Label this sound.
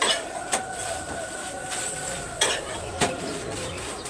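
kitchen utensils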